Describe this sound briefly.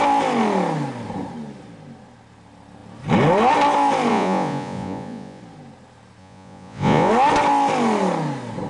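Lamborghini Gallardo LP550-2's 5.2-litre V10 through its stock exhaust, starting up and flaring.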